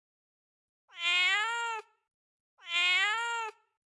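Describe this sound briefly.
Recorded domestic cat meows played from a cat-sounds app.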